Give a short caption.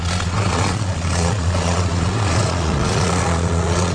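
Several full-size pickup truck engines running hard in a demolition derby, revving up and down over and over, with a number of sharp crunching impacts as the trucks ram each other.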